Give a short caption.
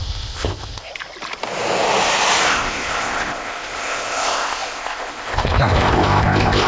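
A few sharp knocks of gear being loaded into an Old Town Discovery canoe over a steady high buzz.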